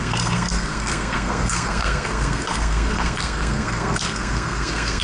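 Close-miked eating: a person tearing meat off a spiced chicken drumstick with his teeth and chewing, heard as a run of irregular mouth clicks and smacks.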